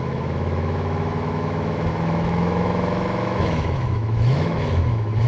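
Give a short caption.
Oldsmobile 442's 455 cubic-inch V8 idling with a steady, low exhaust note.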